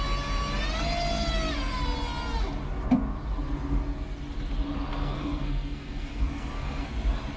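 A 5-ton electric forklift's electric motor whining, heard from inside the cab. The whine rises in pitch about half a second in, falls away and stops about two and a half seconds in, then a clunk and a lower steady motor hum follow.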